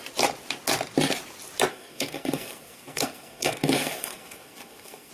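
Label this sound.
slime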